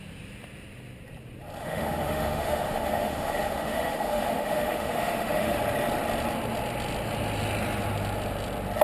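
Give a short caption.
Steady wind and road noise from riding a road bicycle, picked up by a handlebar-mounted camera.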